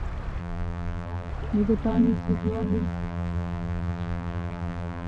still poem, Drava, Slovenia - flux
Drava river, human voice, excavator on opposite riverbank
Starše, Slovenia, 5 October 2012